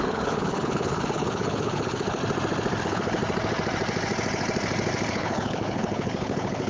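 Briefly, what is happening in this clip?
Lifan 20 hp aerosled engine driving its propeller at full throttle during a static thrust test, pulling about 80 kg on the scale.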